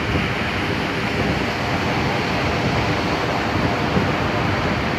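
Ocean surf breaking and washing up on a beach in a steady wash of noise, with wind on the microphone.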